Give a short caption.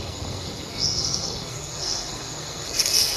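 Wild birds calling in forest: short high chirps and repeated two-note calls, some in quick clusters, over a faint steady background hum.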